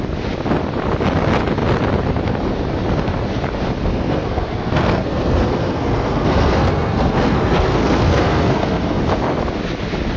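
Gale-force jugo wind (south-easterly, about 8 Beaufort) buffeting the microphone in a steady loud rush with sharp gusts, over waves breaking and washing onto the shore.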